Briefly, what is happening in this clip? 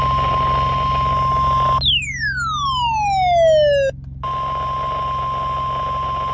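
NOAA Weather Radio 1050 Hz warning alarm tone, a steady single tone, heard through a Midland handheld weather radio's speaker.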